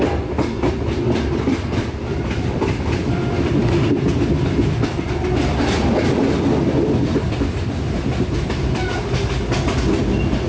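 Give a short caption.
Train running along the track, a steady rumble with wheels clattering over the rails.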